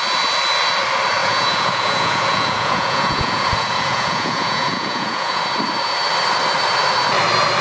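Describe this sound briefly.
Boeing 767-300ER's twin General Electric CF6-80C2 turbofan engines spooling up for the takeoff roll: a steady whine at low power.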